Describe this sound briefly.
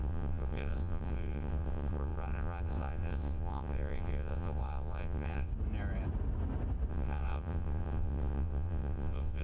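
Road noise inside a moving car.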